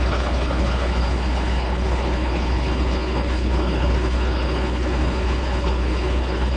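Bobcat S185 skid steer's diesel engine running loud and steady as the machine moves on its newly shortened over-the-tire rubber tracks, which are being test-fitted.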